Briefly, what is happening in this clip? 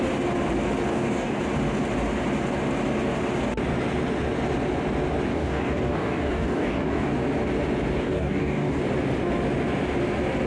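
Steady drone of a warship's machinery running, with a few constant hums under an even rushing noise.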